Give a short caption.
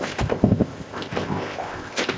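Wind buffeting the microphone over the low rumble of a boat on open water, with scattered short crackles.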